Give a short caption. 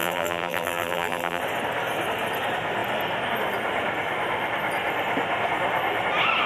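Large-scale model train running along its track, heard close up as a steady rumble of wheels and motor.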